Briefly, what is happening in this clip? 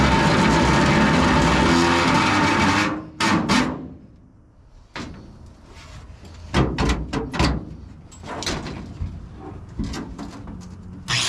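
Power tool running in two long bursts on the steel floor and seat platform of a 1950 Chevy 3100 cab.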